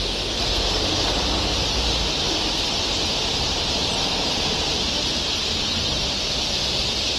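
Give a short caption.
Steady, even high-pitched insect buzz from the trees, over a faint low rumble.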